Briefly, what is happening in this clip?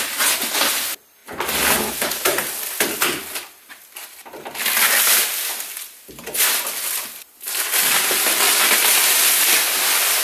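Plastic masking sheeting crinkling and rustling as it is pulled and bunched off a freshly painted car body, with masking tape peeling away. The rustling comes in stretches broken by a few short pauses.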